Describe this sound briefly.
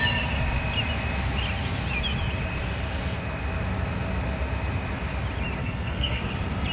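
CSX diesel locomotives running with a steady low rumble as they approach slowly.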